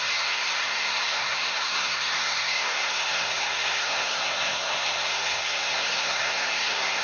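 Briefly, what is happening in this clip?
Steady rushing noise of an electric blower running without a break, with faint steady whines over it.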